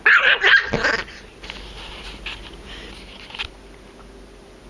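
Small teacup Chihuahua-terrier mix snarling and barking in a short, loud outburst about a quarter of a second in, followed by a few seconds of quieter growling: food-guarding aggression.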